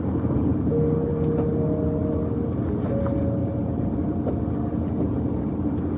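Steady low rumble inside a parked car, with faint scratching of a pen on paper.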